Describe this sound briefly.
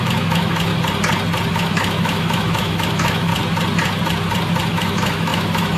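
Homemade magnet-coupled crankshaft mechanism running steadily, driven by a small electric motor: a steady motor hum with a fast, even mechanical clatter from the rocking linkage and cranks.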